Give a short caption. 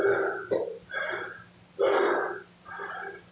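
A man breathing hard and fast from exertion during kettlebell swings and pull-ups.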